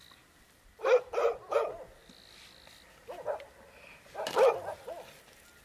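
Dog barking in short calls: three quick barks about a second in, a couple more around three and a half seconds, and a louder bark near four and a half seconds.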